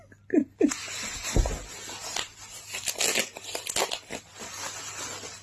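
Bubble wrap crinkling and crackling as a bubble-wrapped package is pulled open by hand, with tearing of the wrapping. It starts about half a second in and keeps going in irregular crackles.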